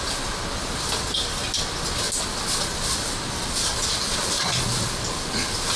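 Scattered light clicks and scrapes of hand work around a toilet over a steady hiss. A sharper click comes about four and a half seconds in and another near the end.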